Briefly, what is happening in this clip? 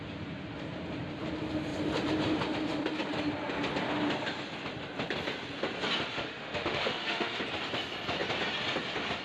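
Pakistan Railways express train passing at speed over a level crossing.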